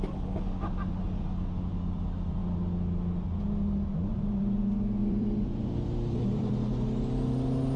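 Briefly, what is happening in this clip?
Nissan Silvia PS13's engine heard from inside the cabin while cruising on a highway.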